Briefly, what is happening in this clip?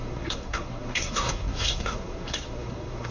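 Close-miked crunching and chewing of Lotte White Cookie Pepero biscuit sticks: a scatter of small, sharp crunches.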